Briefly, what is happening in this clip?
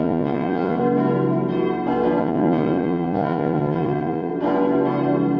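Full peal of four cast-steel church bells from 1922, tuned B, D, E and F sharp, swinging and striking in overlapping succession over a steady low hum. The tuning is poor: the low B bell stands out, and the D bell's clapper has long struck mostly on one side only.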